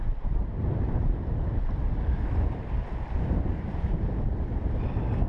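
Rushing, splashing water of a river rapid, with heavy wind buffeting the microphone.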